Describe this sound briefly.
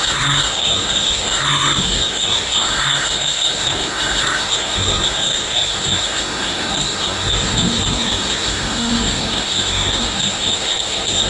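Dusk chorus of crickets and other insects.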